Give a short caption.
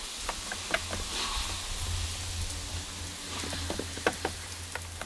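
Microfiber cloth wiping a car windshield, heard through the glass from inside the car: faint rubbing with scattered small ticks and clicks as the cloth moves over the glass.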